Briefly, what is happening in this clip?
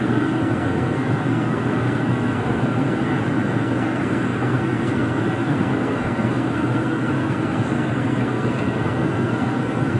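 Steady hum and rush of a car's climate-control fan in the cabin of a parked, switched-on 2020 Toyota.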